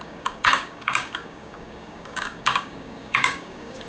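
Computer keyboard keystrokes: a slow, uneven series of single key presses, about eight clicks, as a short six-character code is typed in one key at a time.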